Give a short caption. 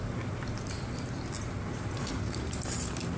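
A person chewing a mouthful of grilled chicken leg with rice, with scattered light clicks and taps and a few sharper ones, over a low steady hum.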